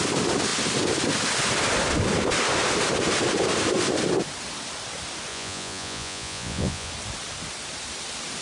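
Wind buffeting the microphone in uneven gusts for the first half. It cuts off suddenly about halfway through, leaving a quieter steady hiss with one short soft thump.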